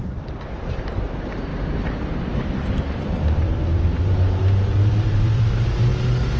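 Wind buffeting the microphone over the rumble of street traffic; from about three seconds in, a passing vehicle's engine note rises steadily in pitch as it accelerates.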